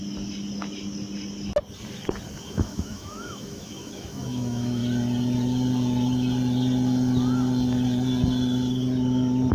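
Outdoor background of insects with a few short bird chirps. A few sharp clicks come about one and a half to two and a half seconds in, and about halfway through a low steady humming drone starts and holds.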